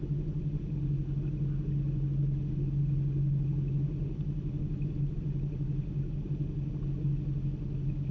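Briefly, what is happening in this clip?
Boat motor running steadily at low speed, a constant low hum.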